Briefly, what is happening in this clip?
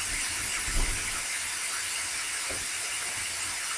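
Pressurised Freon refrigerant hissing out of an opened copper line on a window air conditioner.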